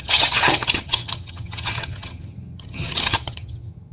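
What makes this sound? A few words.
foil wrapper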